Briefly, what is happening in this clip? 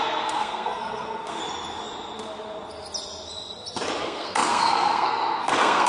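A frontenis rally: the rubber ball is struck by stringed rackets and smacks against the frontón wall, a series of sharp, irregular impacts.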